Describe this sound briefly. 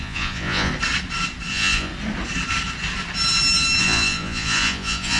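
Traverse drive motor of a TIME3234 surface waviness tester running as its stylus is drawn across the workpiece.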